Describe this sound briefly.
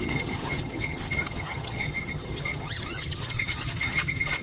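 Footsteps and a dog moving through dry fallen leaves and twiggy undergrowth: continuous rustling and crunching with small snaps. A faint high ringing comes and goes throughout.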